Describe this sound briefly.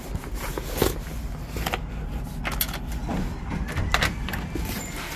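Handling noise from a cardboard box of dog treats being carried and jostled: scattered knocks and clicks over a low rumble.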